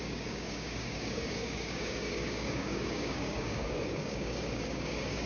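Steady, even rushing noise of room ventilation fans.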